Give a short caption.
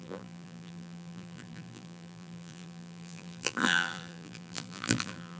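Drinking from a plastic soda bottle: scattered small clicks, crackles and swallows.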